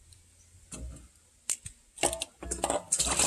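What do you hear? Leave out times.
Hands scrubbing and rinsing bael fruits in a steel bowl of water, with irregular splashing and sloshing.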